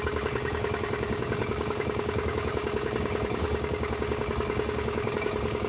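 Motorized outrigger bangka's engine running steadily while under way, with an even, rapid pulsing beat.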